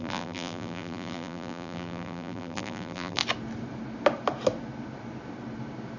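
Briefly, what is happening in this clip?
A smartphone and its clear plastic case being handled: scattered small clicks and scrapes.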